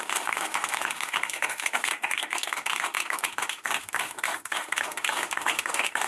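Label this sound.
applause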